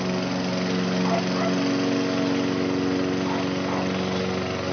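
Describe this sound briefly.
Self-propelled walk-behind gas lawn mower running steadily while mowing grass, its engine note holding even.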